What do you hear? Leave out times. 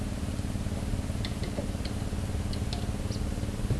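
Small boat engine running at a steady low speed, with a few short high chirps scattered over it.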